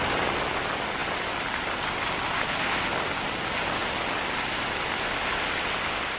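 Steady hiss of busy city street ambience in the rain: traffic and tyres on wet road, with no distinct events standing out.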